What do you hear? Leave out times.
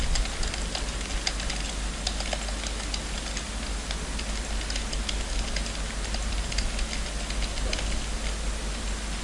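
Typing on a computer keyboard: a fast, irregular run of keystroke clicks, over a constant low electrical hum.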